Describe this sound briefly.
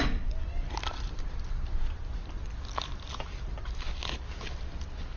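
Whole roast chicken being torn apart by hand: skin and joints tearing in several short bursts.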